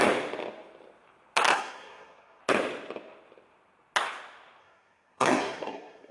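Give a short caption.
Multi-shot consumer fireworks cake firing: shot after shot of sharp bangs, each fading away quickly.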